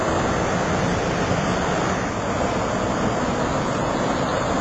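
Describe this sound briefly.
Wind buffeting the microphone in uneven gusts.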